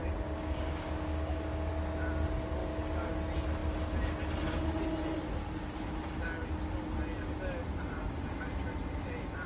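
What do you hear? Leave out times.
Inside a moving Optare Versa single-deck bus: low engine and road rumble with a steady drivetrain whine.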